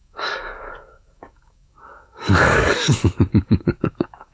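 A man's soft breath out, then about two and a half seconds in a short breathy laugh: a quick run of about ten huffs lasting roughly a second.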